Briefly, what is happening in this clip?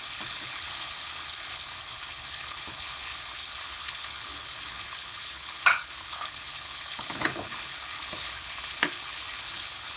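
Shrimp sizzling in butter in a frying pan, a steady hiss.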